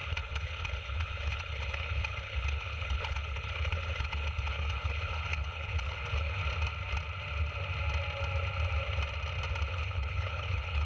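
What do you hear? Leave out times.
Junior dragster's engine running steadily while the car rolls at low speed, heard from a camera mounted on the car, with a heavy low rumble throughout.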